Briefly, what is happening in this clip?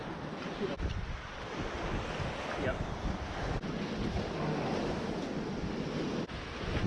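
Surf breaking and washing over a rocky boulder shore, with wind buffeting the microphone.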